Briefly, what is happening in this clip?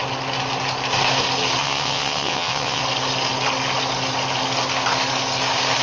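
Italian sausages sizzling in a hot pan: a steady frying hiss that grows slightly louder, over a low steady hum.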